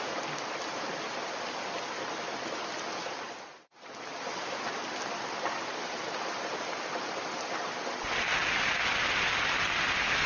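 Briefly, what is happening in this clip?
Steady rain with rushing water.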